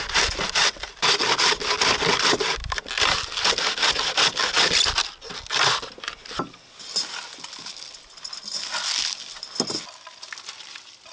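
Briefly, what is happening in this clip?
A knife cuts into a head of white cabbage on a wooden cutting board in separate strokes.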